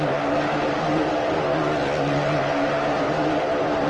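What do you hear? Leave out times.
Motorcycle engine running at steady high revs as the bike circles the vertical wooden wall of a wall-of-death drum.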